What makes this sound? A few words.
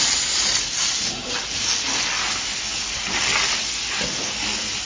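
hiss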